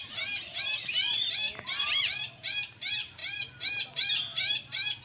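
Parakeets chirping: a fast, regular run of short arched chirps, about two or three a second, with several birds overlapping, stopping shortly before the end.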